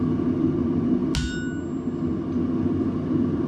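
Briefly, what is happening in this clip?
Steady drone of a blacksmith's forge running.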